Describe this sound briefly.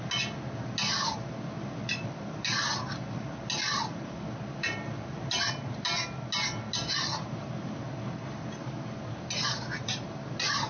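Metal spatula scraping and stirring around an iron karahi as chicken is cooked in cream. After a stretch of steady low background noise.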